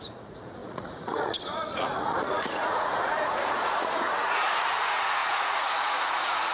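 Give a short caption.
Tennis rally.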